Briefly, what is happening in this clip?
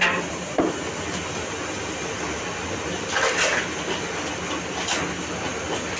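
Steady rushing of a gas burner heating a wok of oil, with occasional sharp clinks and knocks of steel bowls.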